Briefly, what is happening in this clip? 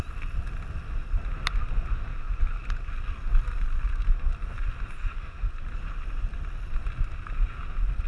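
Mountain bike running fast down a rough dirt trail: a continuous rumble and rattle of tyres and frame over the bumps, with wind buffeting the microphone. A few sharp knocks mark harder hits along the way.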